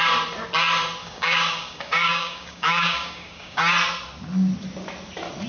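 Domestic ducks quacking loudly, a series of about six harsh calls roughly two-thirds of a second apart, then a few fainter calls after about four seconds.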